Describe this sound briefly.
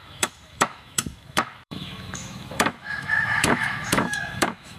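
Knife chopping a catfish on a wooden cutting board.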